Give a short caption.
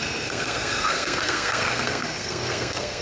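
Heljan Class 128 model diesel parcels unit (OO gauge) running slowly on DC, its motor and mechanism giving a quiet, steady, gentle note, with scattered light clicks.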